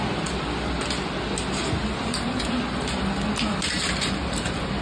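Sparse faint clicks, then a sharper crackle just before four seconds in, as a hand tears naan lying on crumpled aluminium foil.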